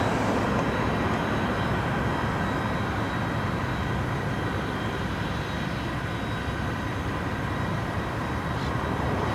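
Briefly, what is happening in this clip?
Twin-engine jet airliner at takeoff thrust, a steady jet roar on its takeoff roll.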